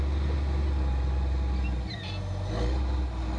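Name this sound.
dozer engine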